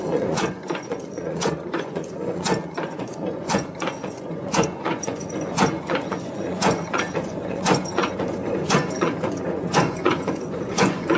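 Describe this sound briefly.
Steel strip packing buckle making machine running.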